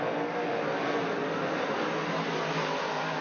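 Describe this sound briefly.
358 small-block V8 dirt modified race cars racing around a dirt oval. Their engines blend into a steady, loud, unbroken drone.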